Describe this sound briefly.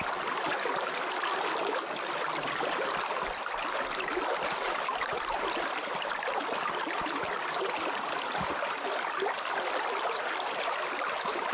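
A river flowing: a steady, even rush of running water with a fine, flickering babble.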